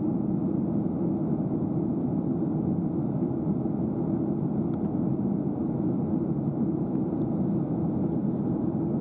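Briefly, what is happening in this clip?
Steady cabin roar of a Boeing 737-800 airliner in flight: the jet engines and airflow heard inside the cabin from a window seat over the wing, a loud even rush that does not change.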